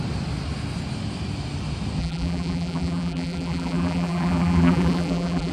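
Steady low outdoor rumble with a distant engine hum that grows louder toward a peak about four and a half seconds in, then eases off.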